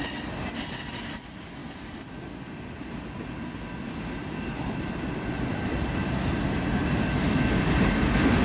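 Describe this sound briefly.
Freight cars of a mixed manifest train rolling past: steel wheels rumbling on the rails with a thin, steady squeal and some clicking over the rail joints.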